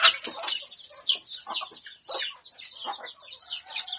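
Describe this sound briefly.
A flock of backyard chickens clucking and calling over a constant chatter of high, short peeps.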